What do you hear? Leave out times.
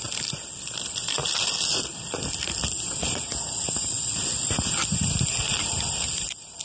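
Irregular rustling, scraping and tapping of a mesh produce bag and fingers handled right against the phone's microphone, over a steady high-pitched drone of cicadas in the night.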